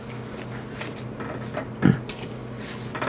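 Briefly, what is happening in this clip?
Soft rustles and small clicks of handling.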